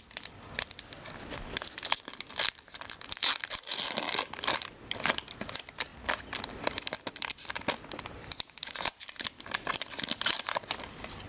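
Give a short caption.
Crinkling and tearing of a Pokémon trading-card blister pack and its foil booster pack being opened by hand.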